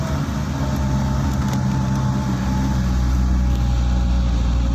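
A car's engine and tyre noise while driving: a steady low hum with a faint thin whine above it.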